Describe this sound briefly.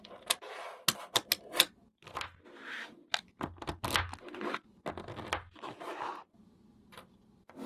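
Small magnetic balls clicking and snapping together as slabs and columns of them are set onto a build and pressed into place: quick, irregular runs of sharp clicks with short pauses between them.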